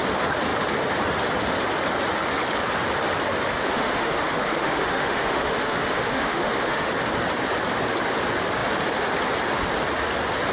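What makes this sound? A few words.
river water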